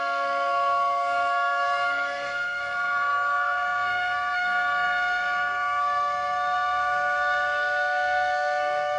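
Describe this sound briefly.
220 V AC electric industrial motor siren, rated at 8000 RPM, wailing continuously and loudly with several tones sounding together.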